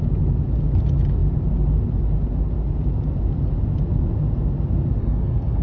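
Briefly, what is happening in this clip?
A car driving along a road: a steady low rumble of engine and tyre noise.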